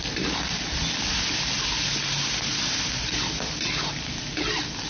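Goat meat and spices sizzling in a wok as a metal spatula stirs and scrapes through them, with irregular sharp clicks of the spatula striking the pan.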